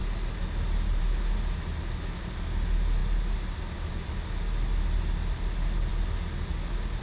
Gatwick Airport (LGW), West Sussex, UK - train drone
London Gatwick aiport, train station. engine ideling, heavy drone in train
(Sony PCM D50, OKM2 binaural)